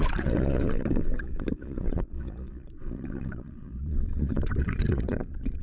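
Water sloshing and gurgling around a GoPro action camera as it is dipped into shallow seawater and held underwater. The sound is muffled and rumbling, with a few sharp knocks.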